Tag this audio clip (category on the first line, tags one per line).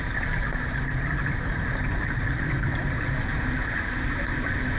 Soundscapes > Nature
nature
field-recording
alice-holt-forest
weather-data
data-to-sound
modified-soundscape
natural-soundscape
phenological-recording